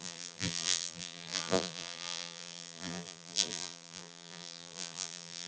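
Duct tape and plastic being handled and pressed down: scattered crinkles, rustles and light taps, with a brief falling squeak about two seconds in.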